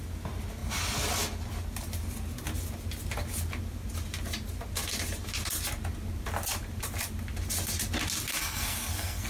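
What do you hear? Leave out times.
Protective plastic film being peeled off the underside of a new MacBook Pro, crinkling and rustling, with sharp clicks and taps as the aluminium laptop is handled.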